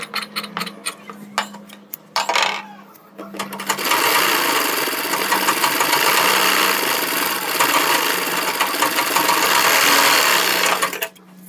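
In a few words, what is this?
sewing machine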